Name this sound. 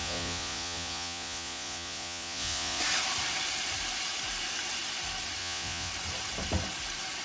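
frying chicken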